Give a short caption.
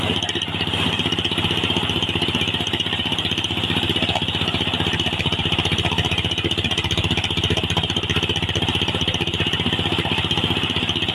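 Diesel engine running steadily, driving a mobile corn sheller with a continuous clatter as cobs are fed through.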